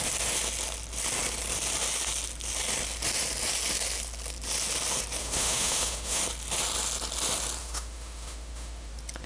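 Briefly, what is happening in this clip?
Plastic shrink-wrap being torn off a vinyl record sleeve and crinkled in the hands.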